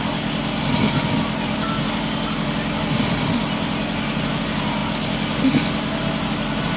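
A sleeping person snoring, the snores swelling about every two seconds over a steady low hum.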